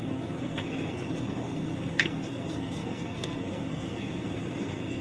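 Kitchen knife scraping chocolate level on a silicone chocolate mold: a few faint clicks and a brief squeak about two seconds in, over a steady low hum.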